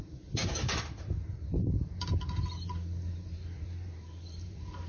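Metal tool handling on a water pump: a spanner picked up and set onto a nut on the pump housing, with a rattling burst about half a second in, a knock near two seconds and a few light metallic clicks after it.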